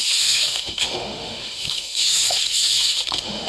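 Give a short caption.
Grainy concrete crumbled by hand into water in a steel bucket: gritty crunching, with showers of grains splashing into the water.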